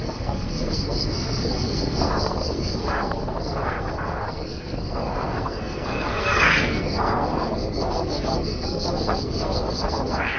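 Insects chirring steadily with a fast pulsing rhythm, over a low rumble of wind and riding noise that rises and falls. A brief louder noise cuts in about six and a half seconds in.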